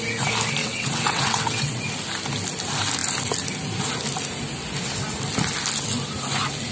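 A hand mixing and squeezing wet gram-flour batter with chopped banana stem in a steel bowl: faint, with irregular soft clicks throughout.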